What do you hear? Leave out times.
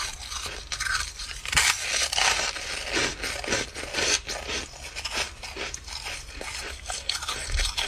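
Dry freezer frost crunching: a steady run of close crackles and crunches with no pause.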